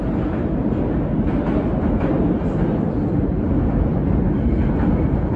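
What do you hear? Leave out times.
New York City subway train approaching through the tunnel: a steady, echoing rumble of wheels on rail that grows gradually louder.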